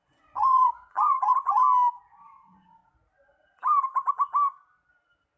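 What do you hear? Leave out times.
Zebra dove (perkutut bangkok) singing.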